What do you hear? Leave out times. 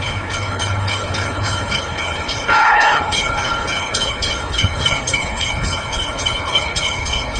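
Diesel freight locomotive approaching, its engine a low steady hum.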